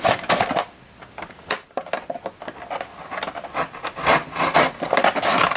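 Toy box packaging being slit open: a pocket tool's hook blade scratches through the tape seals while the plastic window and card crackle and click irregularly under the hands, with a couple of sharper clicks.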